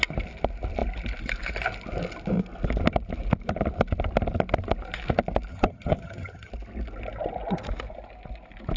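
Muffled underwater noise picked up through a camera housing on a speargun: water rushing and bubbling over a low rumble, with many sharp irregular clicks and knocks.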